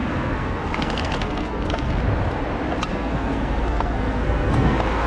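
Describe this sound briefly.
City road traffic.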